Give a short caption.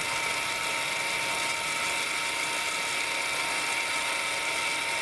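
Toyota RAV4's rear electric parking brake actuator, the motor on the rear caliper, running as it unwinds the caliper piston all the way back for brake service mode.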